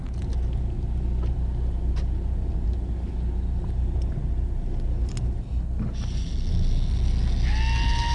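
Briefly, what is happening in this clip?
Fishing boat's engine running with a steady low rumble.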